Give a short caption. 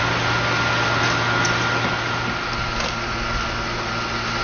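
A steady mechanical hum, like a fan or motor running.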